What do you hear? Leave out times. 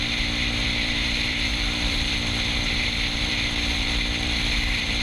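Yamaha Cygnus scooter's single-cylinder engine running steadily at cruising speed, mixed with wind rushing over the microphone and road noise.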